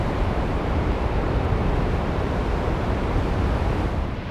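Steady rush of floodwater pouring through the wide-open floodgates of Bull Shoals Dam and churning down the White River, with wind on the microphone.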